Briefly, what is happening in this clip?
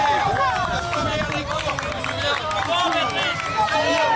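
Crowd of spectators shouting and calling out in many overlapping, high-pitched voices, without pause.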